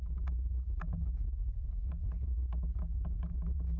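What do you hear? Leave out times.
Small outrigger fishing boat's engine running with a steady low rumble, with irregular short knocks and splashes over it.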